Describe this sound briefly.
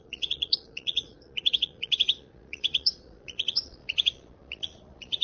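European goldfinch calling and twittering.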